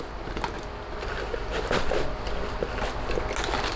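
Crinkling and rustling of crinkle-cut paper shred and packaging as gift items are handled and set into a basket, faint at first and louder in the second half with a few sharp clicks.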